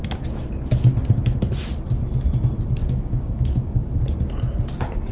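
Typing on a computer keyboard: irregular, scattered keystrokes as numbers are entered into a spreadsheet.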